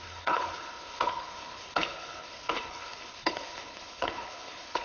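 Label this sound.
footsteps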